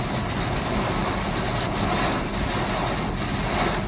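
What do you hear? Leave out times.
Steady noise of heavy rain and wind over the rumble of car engines on a flooded highway.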